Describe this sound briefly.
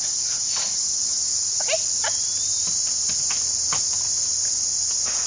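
A motorised treadmill runs with a steady whine under the regular footfalls of a Siberian husky trotting on the belt.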